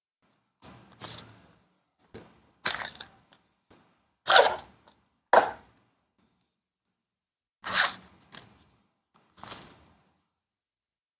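Unboxing handling sounds: a cardboard box being opened and a zippered nylon pouch taken out and unzipped, with paper and a plastic bag shuffled inside. These come as about eight short, separate bursts of scraping and rustling.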